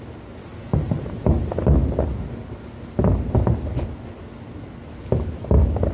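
Aerial firework shells bursting: three groups of two or three sharp bangs, each trailing off in a short echo.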